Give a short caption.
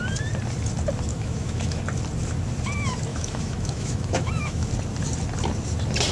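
Newborn cockapoo puppies squeaking.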